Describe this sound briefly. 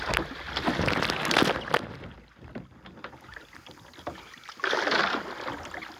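River water rushing steadily around a kayak drifting through a riffle.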